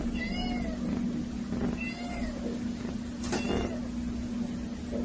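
A cat meowing faintly: two rising-and-falling meows, about a second and about two and a half seconds in, with a sharp click about three and a half seconds in over a faint steady hum.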